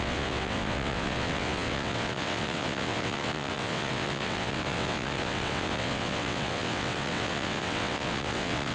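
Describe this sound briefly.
Water pouring over a weir in full flood.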